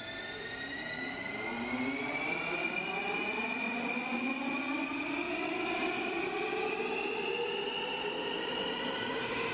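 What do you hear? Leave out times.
Škoda Varsovia metro train.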